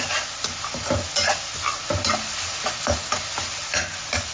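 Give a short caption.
Slotted metal spoon scraping and clicking against a metal karahi as chopped onion and tomato masala fries in oil with a steady sizzle.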